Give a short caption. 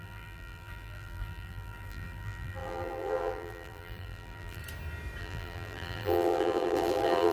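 Amtrak Pacific Surfliner train arriving and sounding its horn: two short blasts.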